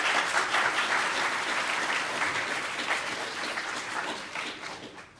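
Audience applauding, the clapping thinning and fading out near the end.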